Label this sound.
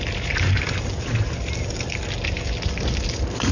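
pouring water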